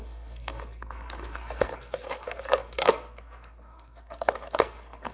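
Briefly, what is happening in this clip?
Basset hound chewing and tearing an empty cardboard paper towel tube: irregular crunches and rips of the cardboard.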